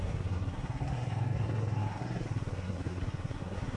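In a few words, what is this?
motorcycle engine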